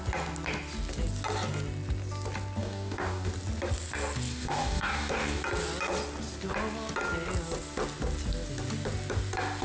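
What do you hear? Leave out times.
Chopped onions sizzling in olive oil in a frying pan, stirred with a wooden spatula.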